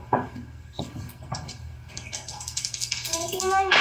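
Yahtzee dice rattling: a few separate clicks, then a quick dense clatter lasting about a second and a half as the dice are shaken and rolled. A short loud voice cry comes at the very end.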